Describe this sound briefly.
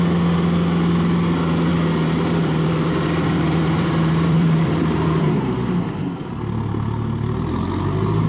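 Kubota diesel tractor engine working a rotary tiller through a wet paddy. Its pitch rises and falls a few times as the throttle changes.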